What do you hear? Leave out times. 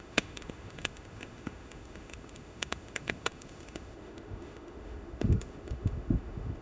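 Woodland camp ambience.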